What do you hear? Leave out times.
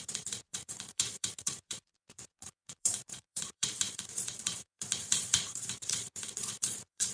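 Soft scratchy brushing and light taps of a small paintbrush working thinned acrylic paint into carved wood.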